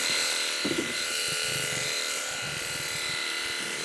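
Electric sheep-shearing handpiece running with a steady buzzing whine as its comb and cutter shear through a ram's fleece.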